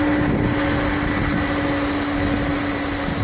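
Diesel locomotives running light past and moving away, with a steady engine drone under the wheel noise and a few short knocks from the wheels on the track. The sound eases slightly towards the end as they draw away.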